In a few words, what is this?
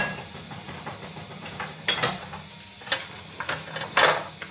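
stirring vegetables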